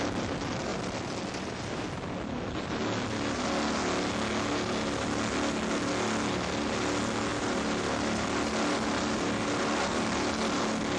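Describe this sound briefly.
Twin 1000 hp Paul Pfaff engines of a Cigarette Top Gun offshore powerboat running at high speed, a steady loud drone mixed with rushing spray and wind buffeting the microphone.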